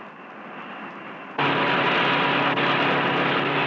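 Airfield crash trucks spraying foam onto a runway: a steady rush of spray over a humming engine drone. It cuts in abruptly about one and a half seconds in, after faint film-soundtrack hiss.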